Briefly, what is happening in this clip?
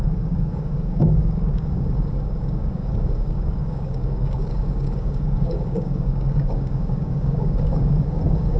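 Steady motor drone of an electrofishing boat, with a faint constant high whine above it. A few sharp knocks cut through.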